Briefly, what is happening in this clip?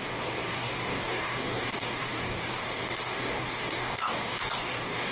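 Computer keyboard keys and mouse clicks in a few short bursts as offset values are typed into fields, over a faint steady low hum.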